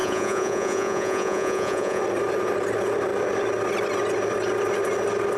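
Tram running at a steady speed, heard on board: a steady electric motor hum and whine over the rolling noise of wheels on rails.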